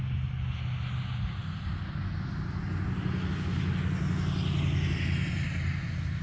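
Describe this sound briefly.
Federal Signal 2001-SRNB outdoor warning siren winding down after its alert cycle: its tone slides slowly lower and fades over a steady low rumble.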